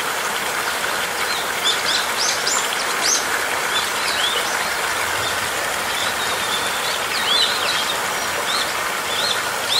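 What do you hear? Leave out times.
Small birds chirping and calling repeatedly.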